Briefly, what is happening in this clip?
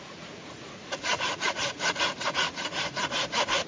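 Curved pruning saw cutting through a wooden stick.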